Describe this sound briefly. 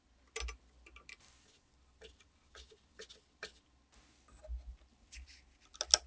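Scattered light clicks and taps of small steel parts being handled and fitted while an antique pistol is reassembled.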